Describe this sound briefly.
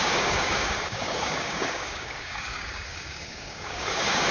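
Ocean waves breaking in a steady rhythm.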